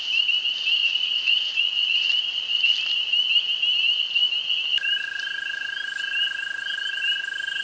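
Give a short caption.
Dense chorus of frogs calling, a continuous high-pitched mass of rapid calls.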